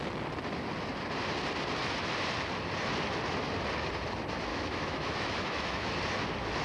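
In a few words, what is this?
building demolition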